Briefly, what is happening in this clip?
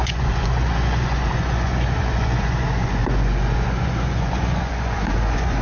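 Bulldozer's diesel engine running steadily under load.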